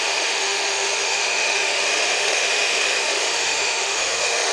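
Countertop blender running at a steady speed, blending a mixture until smooth, with a steady high whine over the motor noise.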